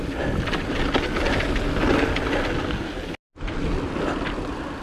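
Mountain bike riding over rough trail, heard from a camera on the bike or rider: a steady rumble of tyres and wind with many small rattles and clicks. The sound cuts out completely for a moment a little over three seconds in.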